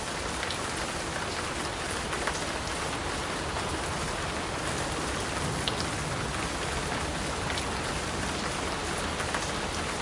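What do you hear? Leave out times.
Steady rain falling on a hard surface: an even hiss with scattered sharper drop ticks.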